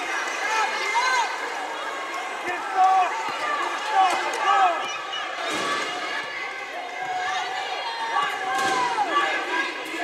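Basketball sneakers squeaking on a hardwood court as players run and cut, with occasional ball bounces and thuds, over the murmur of an arena crowd.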